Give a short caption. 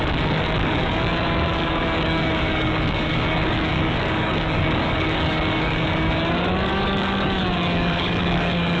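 Radio-controlled model plane's motor and propeller, heard close up from a camera mounted on the plane: a loud, steady drone over wind rush.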